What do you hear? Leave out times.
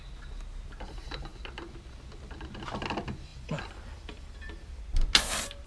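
Floor pump being fitted to a road bike tyre's valve.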